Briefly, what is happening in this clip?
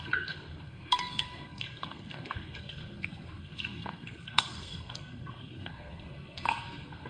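Metal spoon scraping and clinking against a ceramic plate while scooping up rice, a scatter of irregular sharp clicks, with wet chewing sounds in between.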